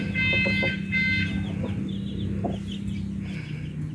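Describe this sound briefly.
Chickens calling.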